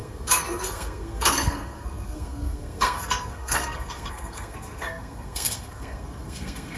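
A peach-faced lovebird clambering on the wire bars of its cage, its claws and beak clicking on the metal. There are a handful of irregular sharp clicks.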